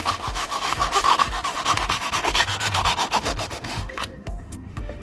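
Hacksaw cutting lengthwise through a cooked lobster tail's shell with quick back-and-forth strokes, stopping about three and a half seconds in; a few light clicks follow.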